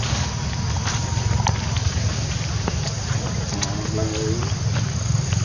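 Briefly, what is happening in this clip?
A steady high-pitched insect drone.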